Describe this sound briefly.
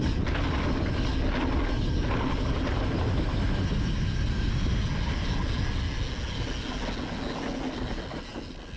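Riding noise from a mountain bike at speed: wind rushing over an action camera's microphone with the tyres rumbling over the path and grass.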